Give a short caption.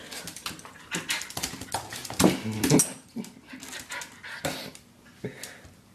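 Wire-haired fox terrier scrambling about in a bathtub: bursts of quick clicks and knocks, denser at times, mixed with the dog's own breathing and whining sounds.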